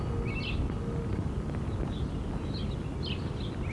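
Small birds chirping: short, high calls repeated about once or twice a second over a steady low rumble of background noise.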